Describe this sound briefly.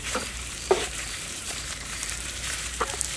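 Wet stirring and squelching as khoya is worked into thick mango juice by gloved hand and spoon in a large aluminium pot, with scattered short, sharp sounds.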